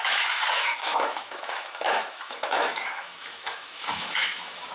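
Hard plastic clicks and knocks, about half a dozen spread out, as a Playmobil toy jet is handled and its hinged cockpit window is lifted open.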